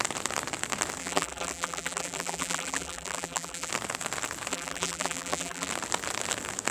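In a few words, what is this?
rain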